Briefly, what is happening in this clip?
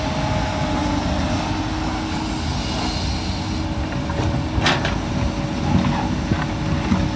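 Komatsu PC200 excavator's diesel engine running under load while it digs and moves soil, with a steady whine over the engine and a few sharp knocks.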